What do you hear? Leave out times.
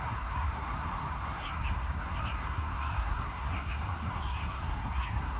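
Open-air ambience.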